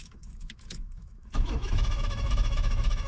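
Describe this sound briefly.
Starter motor cranking a 1986 Chevrolet Monte Carlo's engine, which does not fire.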